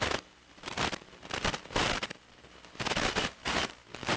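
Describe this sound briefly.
Static from an analog 1.3 GHz FPV video receiver as the radio link breaks up: faint hiss.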